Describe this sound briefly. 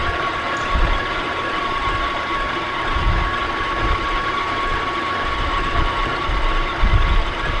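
Metal lathe running under power as a Stressproof steel plug is turned down, with a steady high gear whine over an uneven low rumble.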